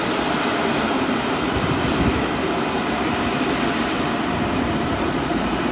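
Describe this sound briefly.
F/A-18 Super Hornet jet engines running on the ramp.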